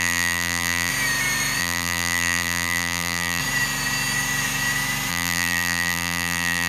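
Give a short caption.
Dental drill handpiece with a fine bur, run slowly while cutting into the cavity of an extracted decayed tooth.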